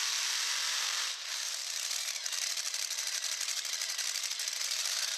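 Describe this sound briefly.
Supercharged engines of pulling trucks at full throttle hauling a sled, the pitch wavering as engine speed rises and falls under load.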